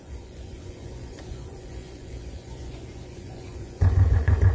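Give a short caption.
A metal food can knocked and scraped with a silicone spatula against a stainless steel saucepan as its thick contents are worked out; three short bursts of rapid knocking, with a few single clicks between them.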